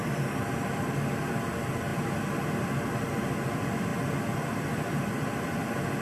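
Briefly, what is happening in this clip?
Steady, unchanging hiss with a low hum underneath.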